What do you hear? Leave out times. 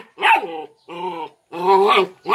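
Three-month-old Belgian Malinois puppy barking over and over, about ten short barks and yelps in quick succession.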